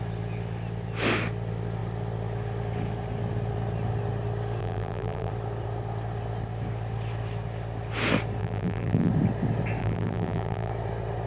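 Fishing boat's diesel engine running with a steady low drone as the boat motors past. Two brief hissing bursts cut in, one about a second in and one near the middle.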